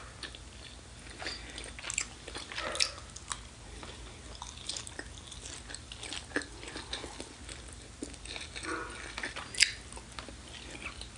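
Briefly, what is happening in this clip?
Close-up eating sounds: chewing and mouth noises as fried instant noodles and rice are eaten, with irregular sharp clicks of a metal fork and spoon against ceramic plates. A steady low hum of an air conditioner runs underneath.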